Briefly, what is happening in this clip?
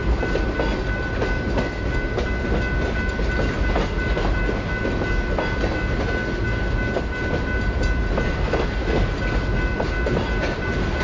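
Freight train rolling slowly through a grade crossing, its wheels clicking and clacking over the rail joints, with the crossing's bell ringing steadily.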